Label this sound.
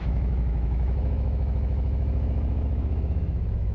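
motorcycle engine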